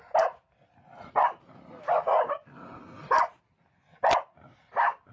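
Large black dog barking at an animal caught in a wire cage trap: about seven short, loud barks, roughly one a second and unevenly spaced.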